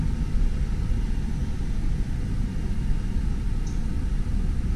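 A steady low rumble with no rhythm and no distinct events.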